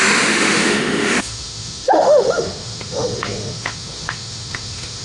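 A rushing noise that cuts off suddenly about one and a half seconds in, then a dog barking several times in quick succession, followed a second later by one softer bark.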